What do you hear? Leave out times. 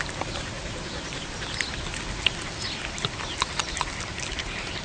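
Japanese Spitz chewing and licking at an insect, giving irregular wet mouth clicks and smacks.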